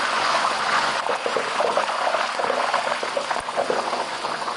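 Hot oil in a wok frothing and crackling with a dense, steady patter of fine pops as scallion, ginger and water-soaked Sichuan peppercorns fry in it.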